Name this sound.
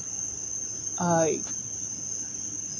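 voice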